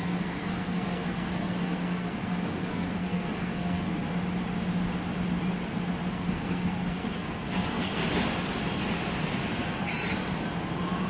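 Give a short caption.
EF64 electric locomotive humming steadily as it starts a container freight train away from a standstill.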